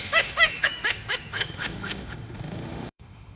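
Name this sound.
laughter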